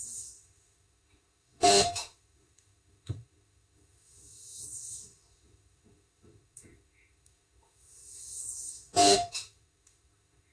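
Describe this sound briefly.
Spot welder tacking tabs onto battery cells.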